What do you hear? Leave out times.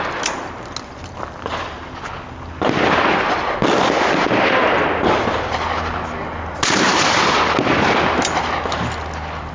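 12-gauge shotgun shots with birdshot at clay targets.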